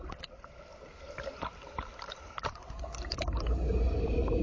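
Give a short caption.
Muffled rumble of churning pool water heard through an underwater camera as a swimmer kicks past.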